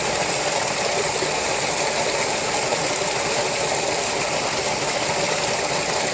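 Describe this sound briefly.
A stream of water pouring steadily and splashing onto a sulcata tortoise's shell.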